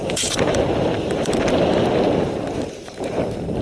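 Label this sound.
snowboard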